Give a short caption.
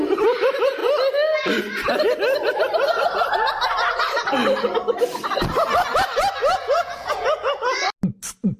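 Boys' stifled laughter: quick, repeated snickers and giggles forced through pursed lips.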